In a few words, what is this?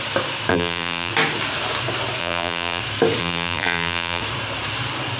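frying onions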